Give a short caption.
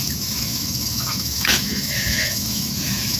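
Clicks of plastic Bianyo marker caps and markers being handled.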